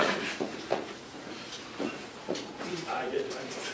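Indistinct background talk of people in a room, with a few short knocks and clatters of handling, one near the start, one about a second in and one about two seconds in.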